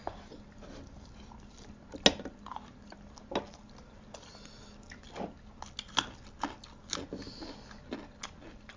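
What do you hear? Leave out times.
Close-up mouth sounds of people eating chicken by hand: chewing and biting, with scattered sharp clicks and crunches throughout.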